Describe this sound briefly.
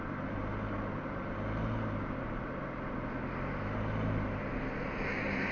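Car driving on a road: steady engine and tyre noise, with three louder swells.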